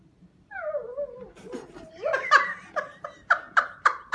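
A person laughing: a falling vocal exclamation, then a run of quick repeated laughs, about three or four a second, from about two seconds in.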